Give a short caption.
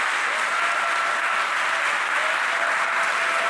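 Concert audience applauding.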